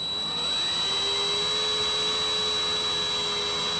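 DeWalt cordless drill boring a small step-up hole into a plastic car bumper: the motor spins up at the start, its whine rising in pitch over about the first second, then runs as a steady high whine.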